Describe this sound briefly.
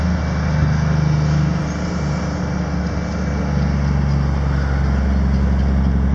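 Westinghouse hybrid level-crossing bells ringing rapidly.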